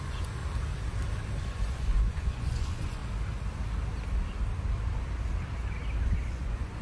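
Wind buffeting the phone's microphone, a steady low rumble.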